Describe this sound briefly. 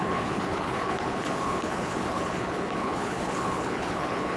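Steady outdoor city street noise, like passing traffic, with a faint steady high tone that comes and goes and a few light clicks.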